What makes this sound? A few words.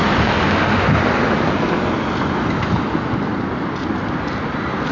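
traffic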